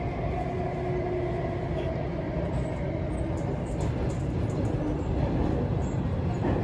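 Inside an SBST C751A (Alstom Metropolis) metro train car while it runs: a steady rumble of the train on the track, with a few faint held tones above it.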